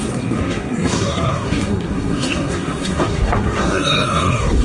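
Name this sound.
cat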